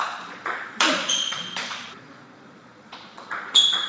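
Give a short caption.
Table tennis ball clicking off rackets and the table in fast rallies, many hits leaving a short high ring. The hits come in quick runs.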